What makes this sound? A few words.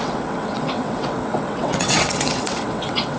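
chewing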